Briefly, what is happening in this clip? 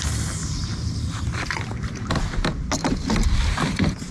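Clicks and knocks of fishing tackle being handled aboard a kayak.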